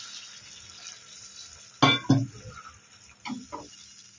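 Hot water poured into a pan of frying poppy-seed paste, the sizzle dying away over the first two seconds. Then two sharp clanks of utensils about two seconds in, and a few lighter knocks of a spatula stirring in the pan near the end.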